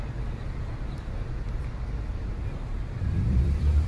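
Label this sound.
traffic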